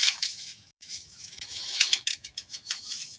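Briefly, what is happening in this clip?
Paper rustling and crinkling as a notepad page is handled and flipped over.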